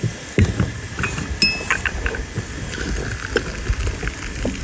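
Light clinks and knocks of dishes and cutlery, with a sharp knock about three quarters of half a second in and a brief ringing ping a second later.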